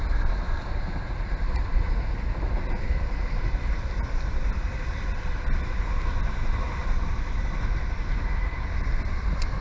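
Passenger train running steadily, heard at a carriage window: a deep, even rumble from the wheels and track, with wind buffeting the microphone and a few faint clicks.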